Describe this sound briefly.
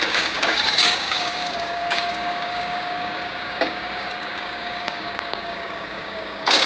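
Level-crossing barrier drive lifting the red-and-white boom. It starts with a clatter.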